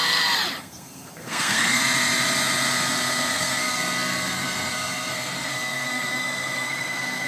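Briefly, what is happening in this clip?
Quadcopter drone's propellers whining at a steady high pitch.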